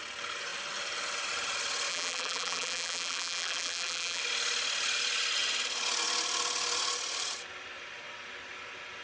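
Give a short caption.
Bowl gouge cutting a spinning wooden bowl on a wood lathe: a loud, hissing shear of shavings coming off the wood.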